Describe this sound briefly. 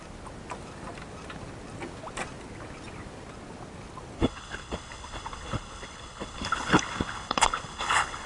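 Nylon longline being hauled in hand over hand and piled into the hull of a small outrigger boat: faint scattered clicks and rubs.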